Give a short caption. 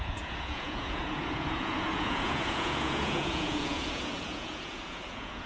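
A vehicle passing by.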